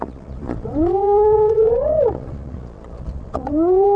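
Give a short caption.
Spotted hyena calling in a whooping bout.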